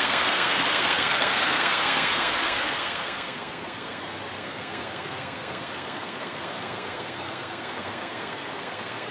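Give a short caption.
Rushing water of waterfalls and a mountain stream over rocks, a steady rush.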